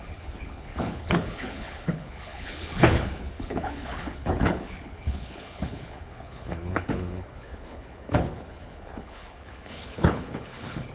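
Cardboard cartons of instant noodles thudding as they are set down and stacked on the truck bed and on one another, a dull knock every second or two, the loudest about three seconds in.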